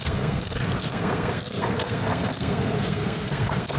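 A fillet knife cutting along a king salmon's backbone and ribs: a quick, irregular series of short scraping strokes, about two or three a second, over a low steady rumble.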